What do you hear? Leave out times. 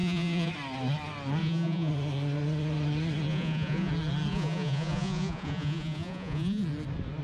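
Two-stroke 125cc motocross bikes racing, their engines revving high and dropping back as riders shift and roll off the throttle.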